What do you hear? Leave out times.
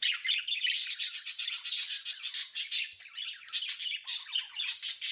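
Budgerigars chattering and warbling without a break, a dense run of short chirps and calls.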